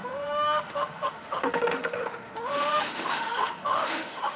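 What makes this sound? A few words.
chicken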